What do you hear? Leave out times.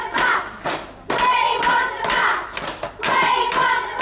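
A crowd of children chanting together and beating out a steady rhythm with their hands.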